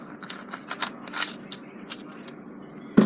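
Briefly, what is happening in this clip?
Handling noise from a phone camera being moved against clothing: scratchy rubbing and clicks.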